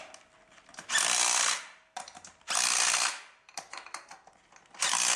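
Cordless impact wrench ("zip gun") with a 17 mm socket running nuts down onto a walk-behind tractor's wheel hub in three short bursts, tightening the axle extension in place. Small clicks and knocks fall between the bursts.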